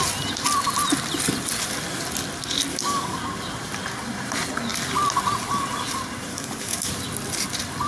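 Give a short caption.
Dry leaves crackling and rustling in scattered sharp clicks as macaques shift about on leaf-strewn ground. In the background, a faint run of short, wavering chirps repeats on and off.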